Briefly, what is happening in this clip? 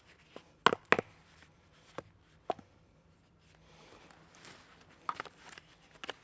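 Cold Steel Viking battle axe, held short near the head, making quick light chops into wood.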